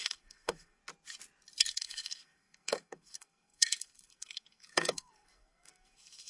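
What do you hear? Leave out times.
Metal detector's steady threshold hum, rising briefly in pitch several times as handfuls of dirt are passed over the coil to isolate a target, which turns out to be a tiny gold nugget. Gravel and stones scrape and rattle in a plastic scoop throughout.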